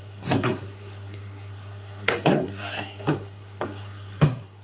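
Aquarium lid being handled, giving a series of about six short knocks and clatters, the loudest near the end, over a steady low hum.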